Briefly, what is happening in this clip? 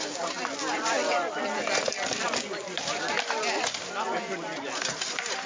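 Sharp wooden knocks of rattan swords striking shields and armor during armored sparring, a string of irregularly spaced blows, over background voices.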